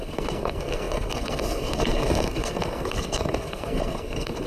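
Footsteps crunching and scuffing on a dry, stony dirt trail, an irregular run of sharp crunches several times a second.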